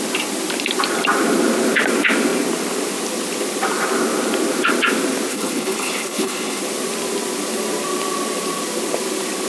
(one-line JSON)
{"title": "Kanaleneiland, Utrecht, The Netherlands - hydro + brug", "date": "2014-04-02 11:11:00", "description": "hydrophones + stereo mic", "latitude": "52.09", "longitude": "5.10", "altitude": "3", "timezone": "Europe/Amsterdam"}